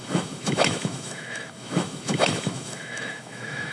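Crisp click of an iron clubface striking a golf ball off turf, heard twice about a second and a half apart, the second louder.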